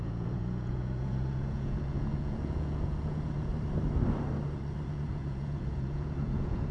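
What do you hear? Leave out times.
Motorcycle engine heard from the rider's seat, pulling away after a turn.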